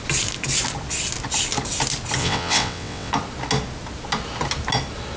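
A spatula scraping and tapping against a stand mixer's stainless steel bowl and wire whisk as frosting is pushed down from the sides. It gives scattered light clicks at an uneven pace, a few of them sharper.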